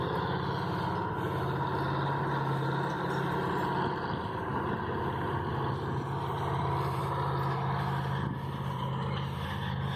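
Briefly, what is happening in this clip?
Farm tractor's diesel engine running steadily under load as it pulls a field cultivator through tilled soil.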